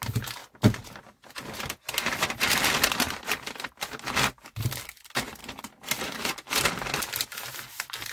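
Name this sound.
packaging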